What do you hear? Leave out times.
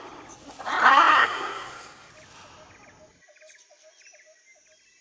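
Forest ambience with insects and faint, wavering chirping calls.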